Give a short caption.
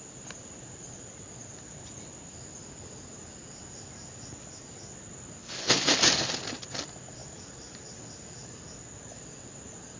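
Insects trilling steadily at a high pitch, with a faster pulsing trill layered just above.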